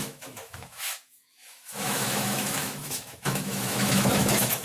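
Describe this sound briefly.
A roughly 500-pound pedestal wood stove being shoved and dragged across a plywood subfloor, its base scraping and groaning against the wood.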